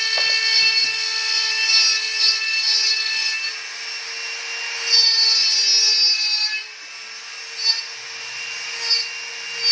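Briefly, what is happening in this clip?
Test run of a CNC router cutting plywood: the spindle holds a steady whine while the NEMA 23 stepper motors whine in changing pitches as the gantry moves.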